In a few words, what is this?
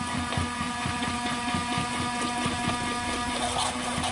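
immersion blender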